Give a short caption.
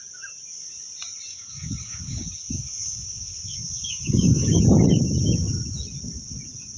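A steady, high-pitched insect chorus runs throughout.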